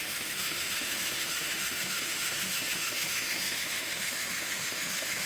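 Mill steam engine with a 3-inch bore and 4-inch stroke running steadily at about 200 RPM, a regular rhythmic beat over a constant hiss, while driving a belted alternator.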